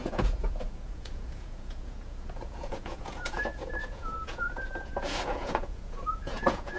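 A person whistling a tune in short, steady notes that step up and down, starting about three and a half seconds in, over scattered rustles and clicks of card packs and cards being handled.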